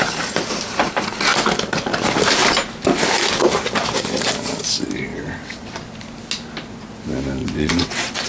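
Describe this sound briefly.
Packing tape being torn and a cardboard box's flaps pulled open.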